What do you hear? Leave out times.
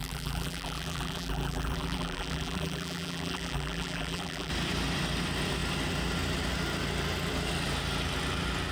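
Ride-on double-rotor power trowel's engine running steadily while its blades float and finish fresh concrete.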